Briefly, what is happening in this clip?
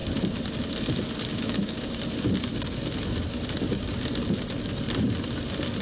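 Heavy rain falling on a car's roof and windscreen, heard from inside the moving car as a steady hiss over a constant low rumble of the car on the wet road.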